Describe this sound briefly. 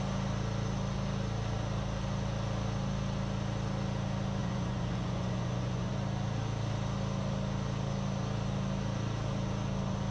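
Bulldozer's diesel engine running steadily at a constant speed, close and loud.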